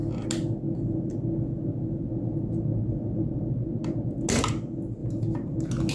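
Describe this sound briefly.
Sharp, separate clicks and snaps from a small hand tool worked on a circuit board while a resistor is being desoldered.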